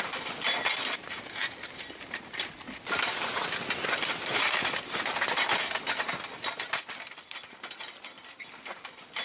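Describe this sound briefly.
Horse-drawn potato plow dragging through dry soil and stubble: a continuous crackling and scraping full of small ticks and rustles.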